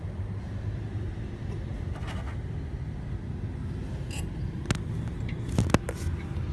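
BMW M62 V8 engine running at a steady idle, heard close up as a low, even hum, with a few sharp metallic clicks over it about five and six seconds in.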